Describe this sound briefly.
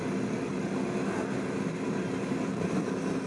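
Royal Enfield Classic 350's single-cylinder engine running steadily under load in fifth gear at road cruising speed, with wind rush on the helmet microphone.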